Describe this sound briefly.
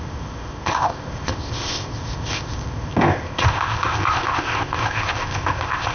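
Plastic spatula stirring thick, sticky slime mixture in a plastic bowl.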